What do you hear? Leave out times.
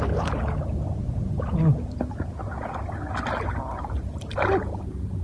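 Shallow muddy water splashing and sloshing in irregular spurts as hands grope through it for fish.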